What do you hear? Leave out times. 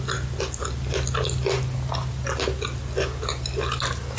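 Close-miked eating sounds: crunching a corn tortilla chip dipped in cheese sauce.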